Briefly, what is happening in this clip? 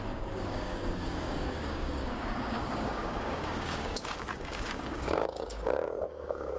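Modified Mk3 Ford Focus RS's turbocharged 2.3-litre four-cylinder EcoBoost engine running as the car drives by.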